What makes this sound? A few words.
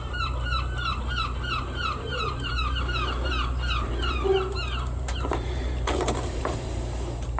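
bird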